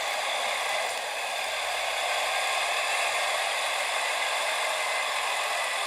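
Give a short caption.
Model train running on a layout: motor whirring and wheels clattering on the track as a model KiHa 283 express set passes.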